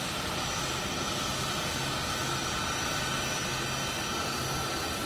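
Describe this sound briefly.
Jet aircraft engines running steadily on the ground, a continuous drone with a low hum and higher steady tones and no rise or fall in pitch.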